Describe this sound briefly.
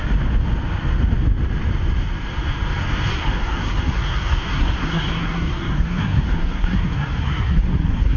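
Kubota DC108X combine harvester's diesel engine running steadily under load, a deep continuous rumble.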